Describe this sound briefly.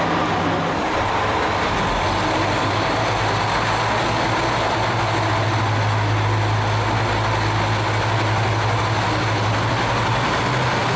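Diesel railcar engines running.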